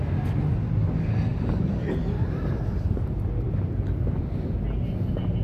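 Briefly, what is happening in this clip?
Steady outdoor background of distant road traffic, with faint voices talking in the distance.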